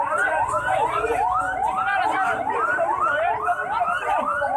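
Emergency vehicle siren wailing in fast, evenly repeating rising sweeps, about two a second, with more than one siren overlapping, over the voices of a crowd.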